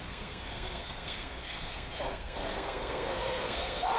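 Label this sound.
man's voice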